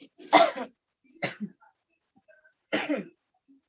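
A person coughing three times, each cough short, with about a second between them; the first is the loudest.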